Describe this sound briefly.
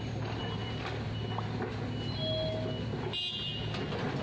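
Diesel engines of hydraulic excavators running steadily at a worksite.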